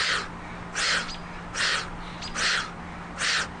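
A man breathing out hard through the mouth in time with push-ups: five short, forceful exhales, a little under a second apart.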